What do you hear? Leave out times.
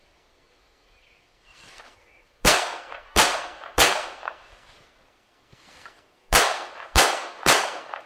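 Canik TTI Combat 9mm pistol firing failure drills: three strings of three quick shots, each two to the body and one to the head.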